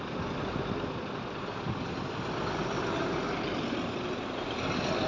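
A Scania fire truck's diesel engine running and growing louder from about halfway through as the truck moves off close by.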